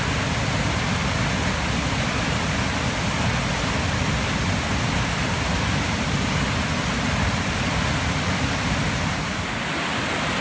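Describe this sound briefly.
A flooded waterfall: the river in spate pours over rock ledges and churns through rapids in a loud, steady rush.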